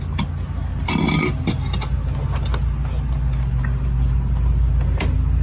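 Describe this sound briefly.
Hard objects being handled.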